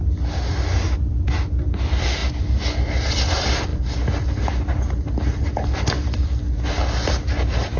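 Fingers rubbing and handling a soft nappa leather handbag: a faint scratchy rustle of skin on leather, with a few small sharp clicks in the middle stretch as the bag's flap and hardware are moved. A steady low hum runs underneath.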